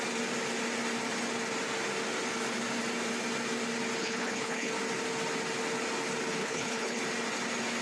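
CHMER wire EDM machine running: an even hiss with a steady low hum and two faint steady tones under it, and a brief brighter hiss near the end.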